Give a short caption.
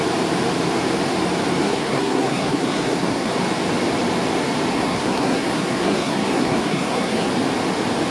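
Rapid Silver rollover automatic car wash machine running over a car: its brushes and water spray give a steady rushing noise with motor hum.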